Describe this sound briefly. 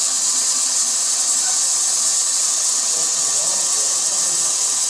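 Steady hiss of compressed air from the gantry transporter's pneumatic system, under a faint wavering whine of the carriage's electric drive moving along its lead screw.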